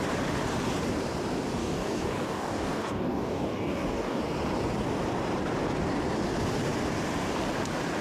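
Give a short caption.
Ocean surf breaking and washing up a sandy beach, a loud steady rush, with wind buffeting the microphone.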